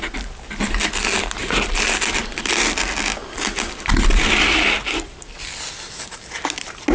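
A pizza slice being torn from the whole pie by hand in its cardboard box: crackling and tearing of crust and melted cheese, loudest about three and a half seconds in, then fading as the slice is lifted free. One sharp tap near the end.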